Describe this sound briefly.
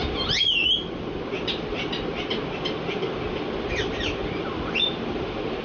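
Indian ringneck parakeet calling: a quick run of short chirps.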